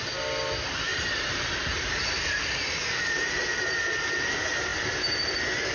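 Radio-controlled construction machines' electric motors and gearing whining, a steady, slightly wavering high tone over a mechanical hiss that cuts off near the end.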